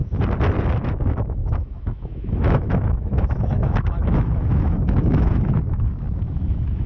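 Strong gusting wind buffeting the camera's microphone: a loud, uneven low rumble that surges with each gust.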